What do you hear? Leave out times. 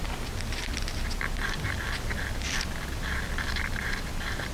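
Steady low rumble with scattered sharp clicks and short scratchy scraping noises, from an underground recording that the uploader takes for the sound of tunnel-digging work.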